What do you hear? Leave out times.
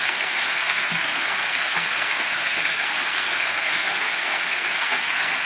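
Small waterfall pouring off a rock ledge and splashing into the shallow creek below: a steady rushing of falling water.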